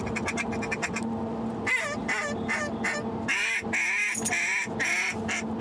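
Two mouth-blown duck calls quacking inside a moving truck's cab. A fast run of short chattering notes gives way, about one and a half seconds in, to a series of longer quacks, the loudest near the middle. A steady drone of the truck runs underneath.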